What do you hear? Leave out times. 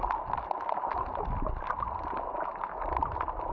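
Water gurgling and sloshing right at the microphone, with irregular low thumps and a steady hum underneath.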